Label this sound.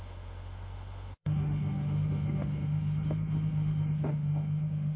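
car exhaust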